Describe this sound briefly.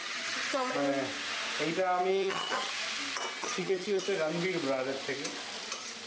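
A metal spatula stirring and scraping marinated chicken pieces around a metal kadai, with repeated scrapes and knocks against the pan over the steady sizzle of the meat frying in oil. The chicken is being browned uncovered (kosha) for kosha mangsho.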